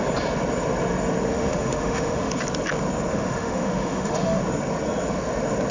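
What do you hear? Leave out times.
Norfolk Southern manifest freight train rolling past: a steady rumble.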